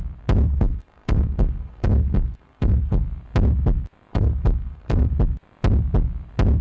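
Loud, steady low thumping pulse, repeating evenly about every three-quarters of a second, each thump opening with a sharp click.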